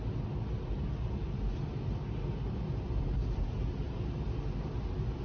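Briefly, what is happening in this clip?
Steady low rumble of tyre and road noise from a Tesla driving on a rain-wet road, heard inside the cabin, with faint ticks now and then.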